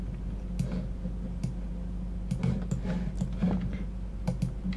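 Scattered clicks of a computer mouse and keyboard keys, single sharp clicks a fraction of a second to a second apart, the loudest about two and a half seconds in, over a faint steady hum.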